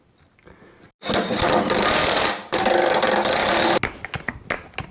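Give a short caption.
Hand work on a Caterpillar D4 dozer blade's fittings: scattered bursts of small metal clicks and clanks from tools and parts.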